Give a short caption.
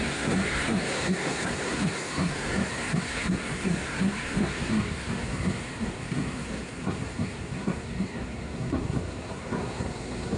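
Steam locomotive, a GWR 4575 class small prairie tank engine, working under steam: a steady run of exhaust chuffs with a rush of steam hiss.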